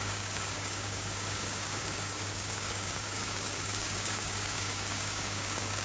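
Steady hiss and low mains-like hum of a worn old film soundtrack, with no other sound apart from a single click at the very start.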